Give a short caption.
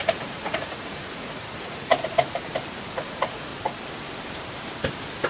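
Irregular small metallic clicks and ticks, single and in short clusters, from a T5 Torx screwdriver and tiny screws being set and tightened into an opened MacBook Pro's aluminium chassis.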